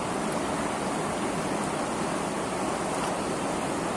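River water rushing steadily over rocks in shallow rapids, an even, unbroken rush.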